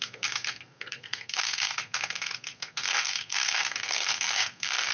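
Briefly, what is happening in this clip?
A Rubik's 3x3 cube being turned quickly by hand, its plastic layers clicking and rattling in rapid irregular bursts with short pauses between runs of moves.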